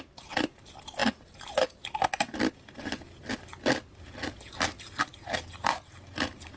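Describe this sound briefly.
Hard ice being bitten and chewed close to the microphone.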